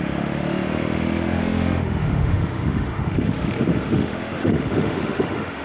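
Kawasaki KLX110 dirt bike's small single-cylinder four-stroke engine running as the bike rides off across the field; its steady engine note drops away about one and a half seconds in, leaving a fainter, uneven rumble.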